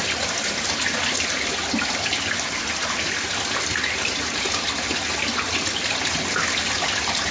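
Bathtub faucet running, a steady stream of water splashing into the tub.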